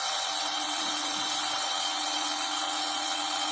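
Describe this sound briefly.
Electric drill mounted in a drill-press stand starts up and runs with a steady whine while its bit bores into a wooden block. The pitch sags slightly a few times as the bit bites.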